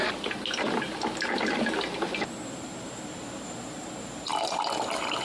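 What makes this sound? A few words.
pouring liquid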